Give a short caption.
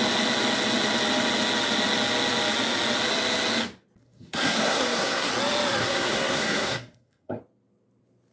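Electric drill running a restored twist drill bit into a wooden beam: two quick blips of the trigger.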